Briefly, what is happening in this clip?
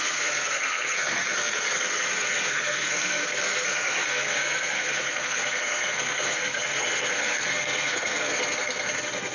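Woodturning gouge, ground back to a different bevel angle, cutting across the inside bottom of a spalted beech bowl spinning on a lathe: a loud, steady noise of shavings peeling off.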